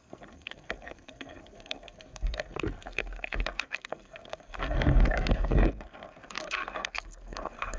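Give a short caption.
Wave surge heard underwater over a shallow rocky seabed at a surf break: irregular churning, gurgling and crackling water.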